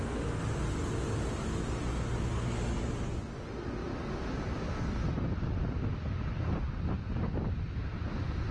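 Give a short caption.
A scooter being ridden through city traffic: its small engine running steadily, with wind buffeting the microphone and the noise of surrounding cars and scooters.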